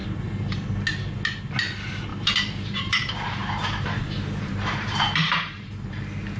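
A spoon clinking and scraping against a bowl as yogurt is spooned out into a cooking pot: a run of sharp clinks, over a steady low hum.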